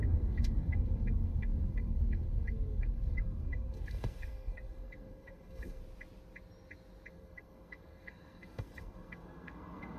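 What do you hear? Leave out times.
Inside a car cabin.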